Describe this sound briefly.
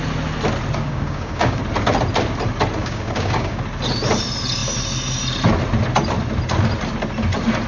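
Republic Services recycling truck's diesel engine running and revving as it works its stops, with repeated knocks and clanks and short hisses of air from the brakes.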